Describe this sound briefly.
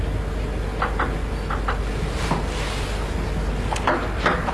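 Table tennis ball clicking sharply off the rackets and the table.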